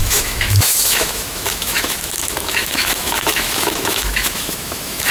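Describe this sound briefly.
Soft crinkling and rustling of a thin fresh bean curd sheet being rolled up by hand, with scattered light clicks and low bumps as the rolls are handled and set down on a cutting board and a steel tray.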